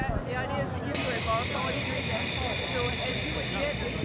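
Drinkworks Home Bar by Keurig carbonating with high-pressure CO2: a steady whoosh of gas starts about a second in and holds, over background voices.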